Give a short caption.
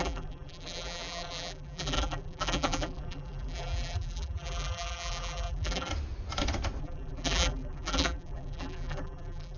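Aerosol electrical lubricant sprayed in several short hissing bursts into a 1941 Fisk Radiola's multi-gang rotary wave-band switch. The switch clicks over and over through its positions as it is worked backwards and forwards to clean its contacts.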